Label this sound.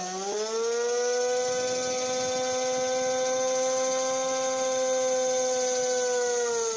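CNC router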